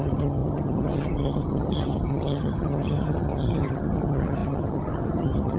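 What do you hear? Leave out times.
Small birds chirping over and over in short, high, falling calls, over a steady low background rumble of outdoor noise.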